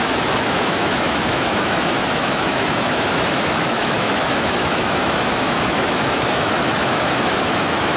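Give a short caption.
Fast-flowing white water of the Köprülü River rushing through its rocky canyon, a loud, steady rush with no breaks.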